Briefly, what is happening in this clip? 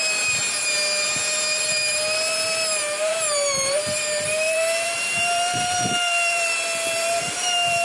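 Electric plunge router running at high speed and cutting along a wooden frame, a high whine whose pitch sags repeatedly as the bit bites into the wood and recovers as the load eases.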